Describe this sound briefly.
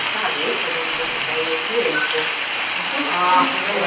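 Three fountain sparklers on a birthday cake burning with a steady, even hissing crackle.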